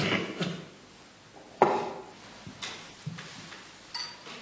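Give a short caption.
Dishes and cutlery clattering at a dinner table: a few scattered knocks and clinks.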